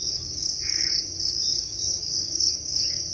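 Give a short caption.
Insects chirring in a continuous, high-pitched drone with a slight pulse.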